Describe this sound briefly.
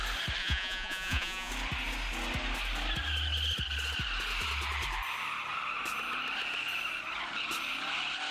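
Tyres squealing steadily and wavering in pitch as cars spin donuts in a sideshow.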